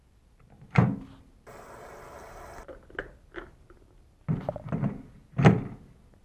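A plastic electric kettle handled: a series of knocks and clunks, the loudest about five and a half seconds in, with an even hiss lasting about a second from one and a half seconds in.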